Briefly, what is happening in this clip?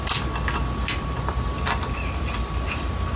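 Sparse, faint clicks and light taps of small metal parts, a homemade headset press of long screw, nuts and washers with the bearing cups, being handled and fitted at a bicycle head tube.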